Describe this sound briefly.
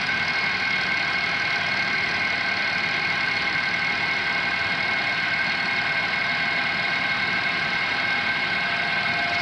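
Vertical milling machine running steadily with a 3/8-inch end mill cutting a slot in a faceplate on a rotary table, a constant mechanical whine.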